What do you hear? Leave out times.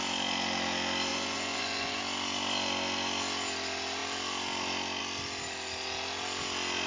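Honda backpack brush cutter's small four-stroke engine running at high revs while its cutting head scythes through tall grass.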